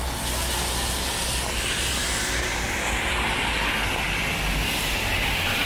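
Steady hiss of rain and wet-road city traffic, with a low rumble of vehicles, growing a little louder near the end.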